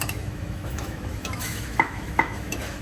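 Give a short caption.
Metal spoon and fork scraping and stirring rice on a ceramic plate, with a few sharp ringing clinks of metal on china.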